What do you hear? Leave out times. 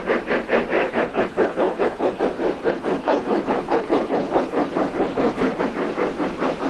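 Steam locomotive working under steam.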